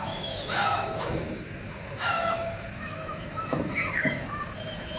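Chickens clucking and calling in the background, with short bird chirps, over a steady high-pitched hiss.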